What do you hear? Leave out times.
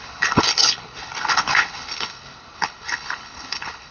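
Handling of a faux-leather ring-binder wallet: soft rustling of its plastic pockets and scattered small clicks.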